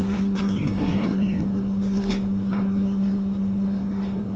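A steady low hum, with a few faint bird chirps over it.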